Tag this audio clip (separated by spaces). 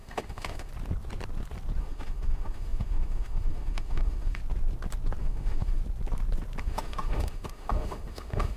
carriage clop field-recording gallop hooves horse horses